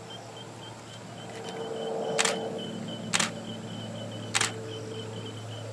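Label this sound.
camera shutter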